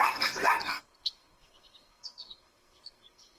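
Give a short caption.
Zebra calling.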